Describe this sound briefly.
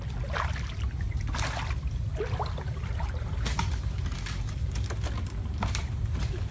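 Small splashes and trickling water with scattered short knocks and rustles, as hands work in the water and grass at a stream's edge.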